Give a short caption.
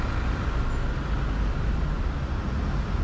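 City street traffic: a steady low rumble of car engines and road noise.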